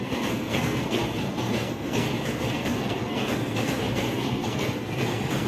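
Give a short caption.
A long passenger train's coaches rolling past over a steel girder bridge, a steady loud rumble of wheels with clickety-clack over the rail joints.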